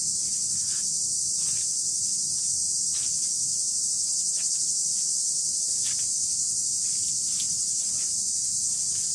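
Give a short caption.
Steady high-pitched drone of insects in garden vegetation.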